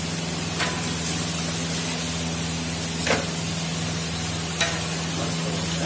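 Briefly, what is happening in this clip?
Bhatura deep-frying in hot oil in an iron kadai, with a steady sizzle and a few sharp knocks of the metal slotted skimmer against the pan. A steady low hum runs underneath.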